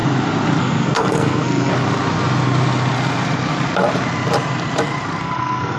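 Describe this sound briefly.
Steady road-traffic and engine noise, with a few sharp metal clicks from a motorcycle's locking fuel-tank cap and its key being opened and shut.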